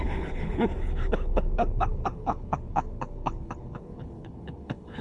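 A man laughing in a long run of short 'ha' bursts, about five a second, fading toward the end.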